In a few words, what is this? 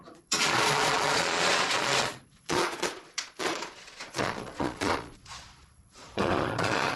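power tool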